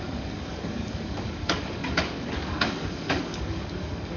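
Southern Class 313 electric train pulling out of the station: a steady low rumble with sharp clicks at a regular pace of about two a second.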